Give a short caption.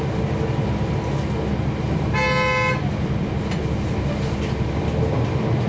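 Cummins ISL9 diesel engine of a 2011 NABI 40-foot transit bus running steadily, heard from the rear seat inside the cabin.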